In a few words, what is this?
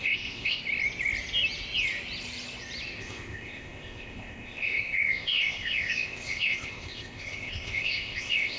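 bird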